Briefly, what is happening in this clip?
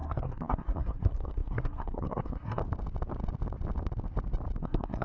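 Strong wind buffeting the microphone on a sailing canoe under way: a loud low rumble that gusts up and down, with choppy water rushing along the hull.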